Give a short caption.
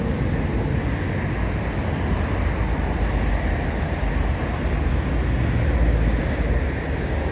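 Steady low rumble of distant engines across open water.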